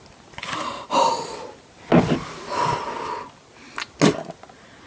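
A boy breathing and gasping in disgust while eating a green olive he hates, with a sudden loud gasp about two seconds in and a shorter sharp one about four seconds in.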